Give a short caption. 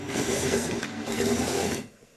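Electric hand (immersion) blender running submerged in a pot of boiled lentils and vegetables, crushing them smooth for sambar; its motor hum dips briefly a couple of times.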